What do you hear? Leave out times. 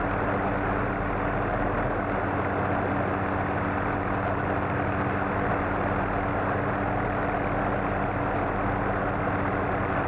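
Helicopter engine and rotor noise heard from aboard: a steady drone with several low, even tones under a dense rushing noise.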